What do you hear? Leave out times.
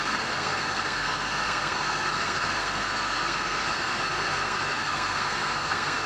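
Loud steady drone of running diesel machinery in a ship's engine room, with a constant high whine over it.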